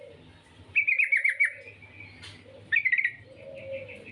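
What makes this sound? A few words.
bulbul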